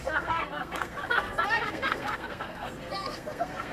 On the central square of Amsterdam, tourists giving rice to the pigeons, teenagers shouting everytime pigeons land on the hands.